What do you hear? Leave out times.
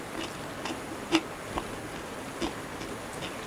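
People eating crunchy food by hand: scattered crisp bites and crunches.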